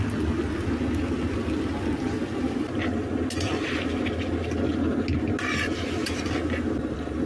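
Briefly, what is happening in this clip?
Cauliflower and potato sabzi being stir-fried in a metal kadhai, with a steady low sizzle.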